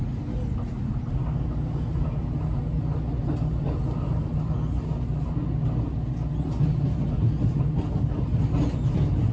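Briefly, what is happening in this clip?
Amtrak Acela train heard from inside the passenger car: a steady low rumble with scattered clicks and knocks from the wheels on the track, swelling louder a couple of times.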